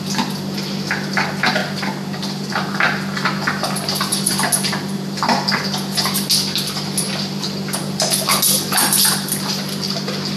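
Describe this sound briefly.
American bulldog chewing and gnawing a twirly bully stick on a tile floor: irregular wet crunches and clicks.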